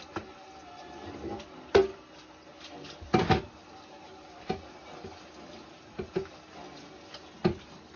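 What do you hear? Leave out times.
Kitchen tap running as a cooking pot is rinsed and filled.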